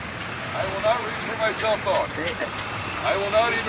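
Road traffic on a city street, a steady low rumble, with indistinct voices of people nearby a few times.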